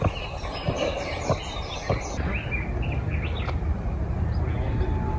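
Footsteps on stone steps, a sharp step about every half second to second, with small birds chirping. After about two and a half seconds the steps stop, and birds keep chirping over a low rumble.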